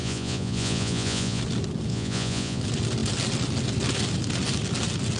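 Rain hitting a moving car, with steady road noise from the tyres on wet pavement, heard from inside the cabin.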